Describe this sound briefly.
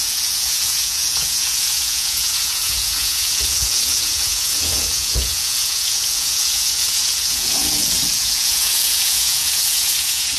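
T-bone steak frying in butter and garlic in a cast-iron skillet over high heat: a steady, loud sizzle, with a few brief knocks along the way.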